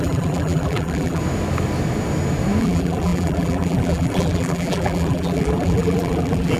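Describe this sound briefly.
Cabin noise of an Airbus A380 on the ground before take-off, its Rolls-Royce Trent 900 engines at low power: a steady low rumble with a faint steady whine.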